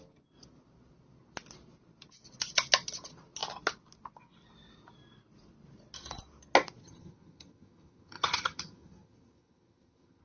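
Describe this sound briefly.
Steel parts of an old Singer sewing machine being handled and taken apart by hand: scattered clinks, clicks and taps of metal pieces and a screwdriver.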